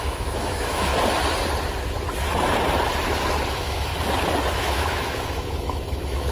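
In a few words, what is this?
waves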